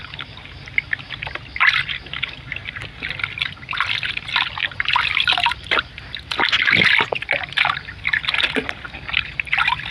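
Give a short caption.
Water trickling and splashing in irregular bursts as a kitten is washed by hand.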